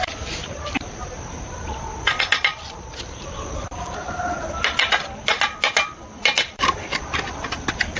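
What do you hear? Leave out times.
Bricklaying: a steel trowel tapping and scraping on red bricks and wet mortar, and bricks clinking as they are set in place, in short scattered runs of sharp taps.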